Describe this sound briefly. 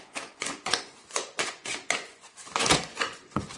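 A deck of oracle cards being shuffled by hand.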